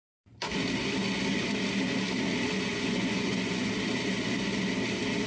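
Countertop food processor motor switched on about half a second in and running steadily, blending a thick, sticky mixture of dates, nuts and cacao.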